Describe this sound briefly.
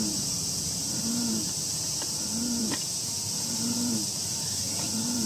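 Insects buzzing in a steady high-pitched drone.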